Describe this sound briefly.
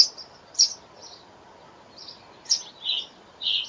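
House sparrow chirping.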